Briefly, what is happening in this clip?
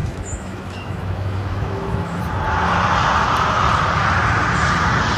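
Outdoor ambience: a steady low rumble.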